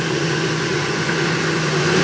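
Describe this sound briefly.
Jeep Wrangler TJ engine running at low, steady revs as it crawls up a rutted dirt hill, growing gradually louder as it nears.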